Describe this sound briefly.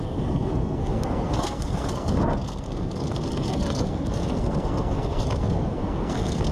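Downhill mountain bike ridden fast over loose rocks: a continuous rush of wind on the microphone, with tyres crunching over stones and the bike rattling in many small knocks and clatters.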